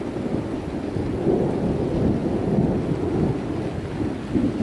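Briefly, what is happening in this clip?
Rolling thunder from a nearby storm.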